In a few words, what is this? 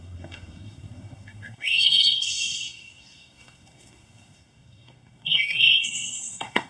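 bird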